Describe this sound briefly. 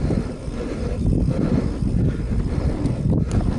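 Mountain bike rolling down a dirt singletrack: steady tyre noise on packed dirt, with irregular rattles and knocks from the bike over bumps.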